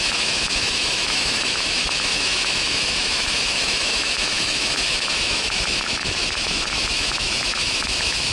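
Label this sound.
river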